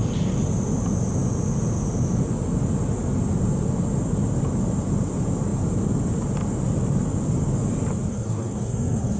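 Steady high-pitched insect drone over a low background rumble. A lower part of the drone drops out about one and a half seconds in.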